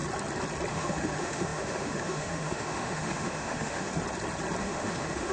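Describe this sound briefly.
Water flowing and trickling in a shallow brook. It is quieter.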